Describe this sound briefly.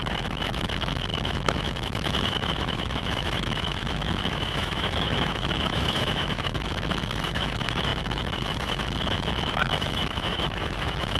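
Road and wind noise inside a moving vehicle, a steady rushing hiss.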